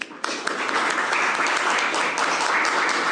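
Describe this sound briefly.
Audience applauding.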